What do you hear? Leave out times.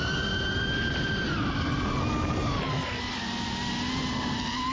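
FPV quadcopter's electric motors and propellers whining loudly, the pitch sliding up and down as the throttle changes.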